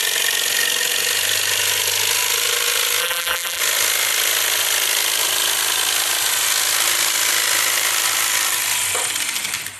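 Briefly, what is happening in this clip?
Corded jigsaw cutting thin hardboard: a string of short bursts of the saw.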